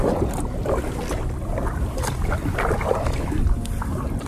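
Double-bladed kayak paddle dipping and splashing into the water, a stroke roughly every second, over a low rumble of wind on the microphone.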